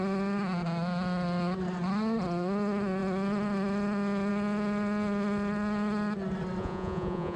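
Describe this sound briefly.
Stock Yamaha YZ125 single-cylinder two-stroke dirt bike engine at speed, revving high. Its pitch dips and climbs back several times between long stretches held at steady high revs.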